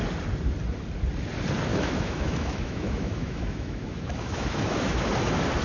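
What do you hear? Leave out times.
Ocean surf: waves breaking and washing in.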